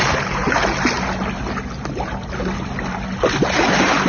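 A hooked redfish thrashing and splashing at the water's surface while being fought on a rod: a burst of splashing at the start and another, longer one about three seconds in.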